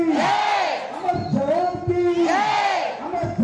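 A group of NCC cadets chanting loudly together, the same rising-and-falling phrase repeating about every two and a half seconds.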